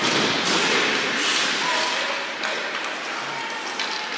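Ice hockey game sounds in a rink: skates scraping the ice under a steady hiss, with sharp clacks of sticks and puck, three of them standing out, near the start, just under a second in and at about two and a half seconds.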